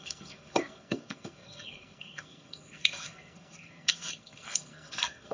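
Eating with the hands: crisp fried eel being chewed and fingers scooping sambal from a dish, heard as scattered sharp crunches and clicks.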